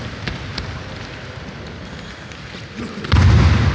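Low hall noise of wrestling practice in a large, echoing gym, with a couple of faint clicks. Just after three seconds a sudden loud thud rings on through the hall.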